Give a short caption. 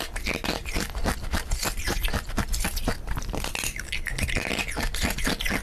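Close-up crunching and chewing of thin sheets of frozen Tartary buckwheat ice, a dense run of sharp cracks and crackles.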